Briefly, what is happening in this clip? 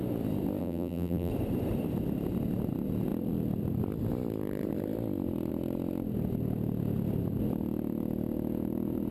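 125cc pit bike engine running while ridden, its pitch rising and falling as the throttle is worked and gears change.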